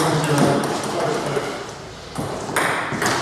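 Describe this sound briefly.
Table-tennis ball ticking and clicking against the table and bats, mixed with men's loud voices.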